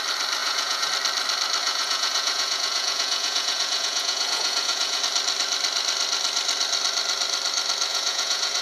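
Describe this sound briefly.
Oil film tearing test machine: a few metal clicks as the lever arm is fitted.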